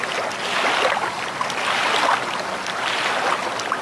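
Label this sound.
waves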